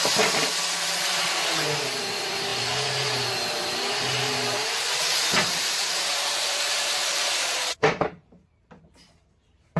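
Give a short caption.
A handheld electric power tool working wood, its motor pitch wavering as the load changes.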